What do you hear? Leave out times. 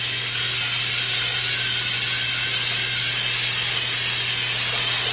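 Several battery-powered Thomas & Friends toy trains running at once on their plastic track, a steady mixed whir of small electric motors with wavering high whines.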